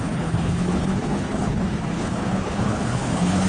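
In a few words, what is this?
car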